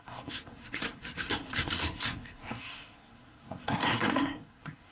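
Kitchen knife cutting through the tough ends of asparagus stalks on a wooden cutting board: a quick run of crisp clicks and knocks for the first two seconds or so, then another burst of clicking about four seconds in.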